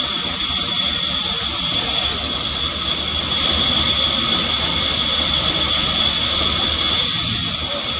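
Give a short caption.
Vertical band saw ripping a mahogany log into boards: a steady high-pitched whine over a loud hiss, easing briefly a few times as the cut goes on.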